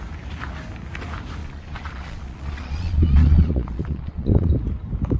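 Outdoor ambience: a bird chirping a few times over a steady low rumble, with several louder low thumps in the second half.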